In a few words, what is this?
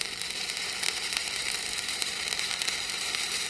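welding arc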